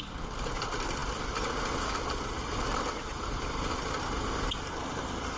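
Yamaha FZ motorcycle running steadily at cruising speed, engine drone mixed with road and wind rumble. A brief high chirp comes just after the start and a fainter one near the end.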